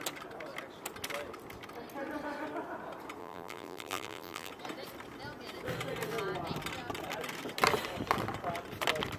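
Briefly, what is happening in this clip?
Voices talking in the background, with many short clicks, knocks and rattles of hands working wire and tools on a wiring board.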